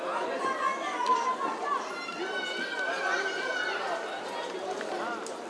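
Chatter of many overlapping voices, people talking at once in the open air with no single voice standing out.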